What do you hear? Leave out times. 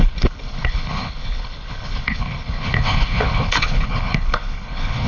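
Irregular metal clicks, clinks and scrapes from tooling being handled on a metal lathe: the quick-change tool post's locking lever being worked and a tool holder taken off and refitted.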